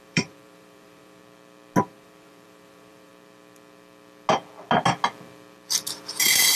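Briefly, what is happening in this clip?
Stainless steel cookware clinking a few times.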